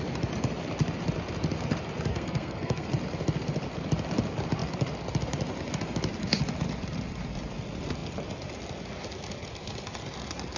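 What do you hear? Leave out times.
N-scale model freight train running past on its track.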